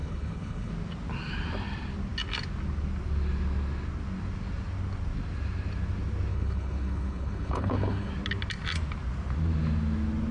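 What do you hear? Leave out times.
A few light metal clinks from hand work on engine parts, over a steady low mechanical rumble.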